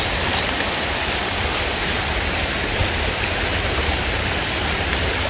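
Steady rush of a stream flowing, with a few faint high chirps over it. The sound drops out for a moment near the end.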